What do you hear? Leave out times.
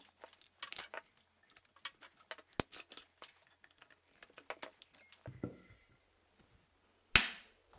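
Metal clicks, scrapes and clacks of an AK-105 rifle being taken apart by hand to swap its dust cover for a rear sight rail. A few sharp metallic clacks stand out.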